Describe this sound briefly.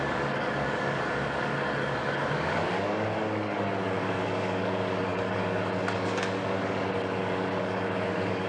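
Diesel engine of a Hitachi KMC 520 BTV high-reach demolition excavator running steadily under load.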